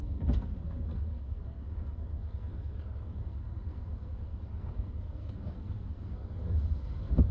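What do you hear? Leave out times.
Cabin noise inside a Hyundai HB20 1.6 automatic in slow traffic: a steady low engine and road rumble.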